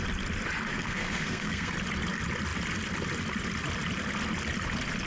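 Running water trickling steadily through a small pool.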